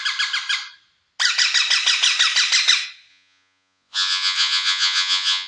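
Indian ringneck parakeet calling in three quick bursts of rapid, high-pitched repeated calls, about ten a second, with short silences between the bursts.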